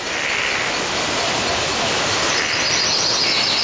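Forest ambience: a steady hiss of natural background sound with birds calling, ending in a fast trill of repeated high notes over the last second and a half.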